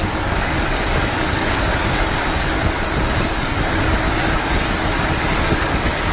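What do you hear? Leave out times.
Cockpit noise of a Cessna Citation Bravo taxiing with its twin Pratt & Whitney PW530A turbofans near idle: a steady rumbling drone with a constant hum running through it.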